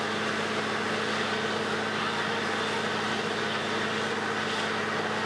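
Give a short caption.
Truck-mounted borewell drilling rig running steadily while it drills, with the hiss of air-flushed water and mud spraying up out of the bore around the drill pipe.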